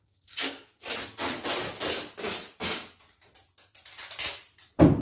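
Tape and plastic being worked at a window being sealed against the cold: a run of short, rasping, rustling strokes as the tape is pulled and pressed, then a louder thump near the end.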